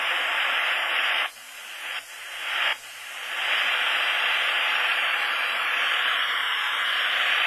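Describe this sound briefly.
Shortwave static hissing from an Eton Traveler III receiver's speaker, tuned to a memory preset where no station comes through under very poor band conditions.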